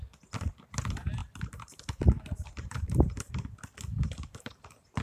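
Several basketballs being dribbled on an asphalt court: many irregular, overlapping bounces.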